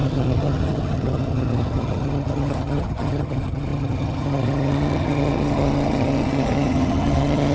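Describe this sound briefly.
KTM 1290 Super Adventure S's V-twin engine heard from the rider's seat under way, its pitch climbing several times as the throttle opens and dropping back between, with a few brief breaks when the throttle is rolled off.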